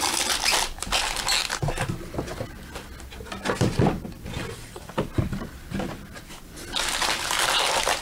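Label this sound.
card pack wrapper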